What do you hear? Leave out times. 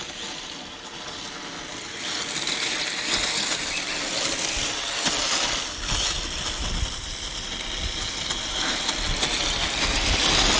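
Two 3D-printed RC snow tanks driving on a snow track: their brushless motors whine, rising and falling in pitch as they speed up and slow, over a rushing noise from the tracks.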